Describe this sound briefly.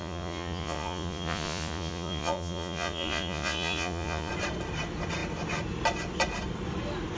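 Busy street noise.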